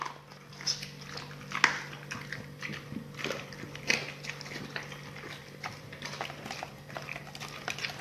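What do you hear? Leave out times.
A pit bull chewing and tearing at raw steak held in a hand: continuous wet chewing and smacking, with many sharp clicks of the teeth and jaws.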